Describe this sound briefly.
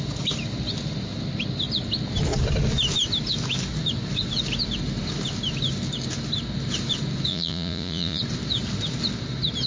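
A brood of baby chicks peeping, with many short high cheeps overlapping, over a steady low hum.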